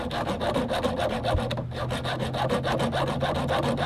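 A hacksaw cuts through a steel L-shaped bracket, the blade rasping in steady back-and-forth strokes on a cut lubricated with WD-40. There is a short break in the strokes about two seconds in.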